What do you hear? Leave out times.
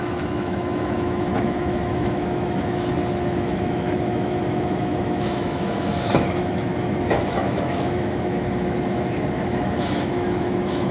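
Flatbed tow truck running its hydraulics and winch to pull a car up the tilted bed: a steady mechanical hum holding two pitches, broken by a few sharp metallic clanks.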